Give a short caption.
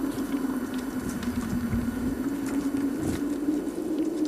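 Scattered footsteps and small knocks on stony ground, over a steady, slightly wavering low hum.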